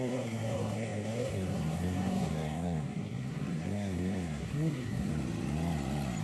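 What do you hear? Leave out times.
Suzuki GSX-R600 inline-four engine revving up and down over and over as the throttle is worked to hold wheelies.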